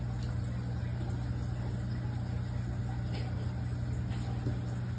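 A steady low mechanical hum, with a couple of faint ticks.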